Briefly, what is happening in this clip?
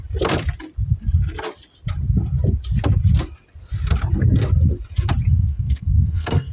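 Irregular knocks, scrapes and rattles as a longline is hauled in by hand over the bow of a small fibreglass boat, with a few sharp clicks standing out.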